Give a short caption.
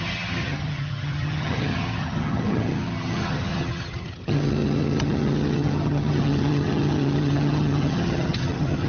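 Polaris RZR 800 side-by-side's twin-cylinder engine being driven on snow, revving up and down in repeated swells.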